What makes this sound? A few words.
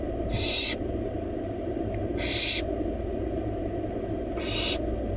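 barn owl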